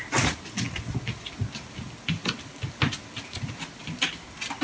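Soft, irregular taps and thumps of a golden retriever moving about on a carpeted floor, about two to four a second.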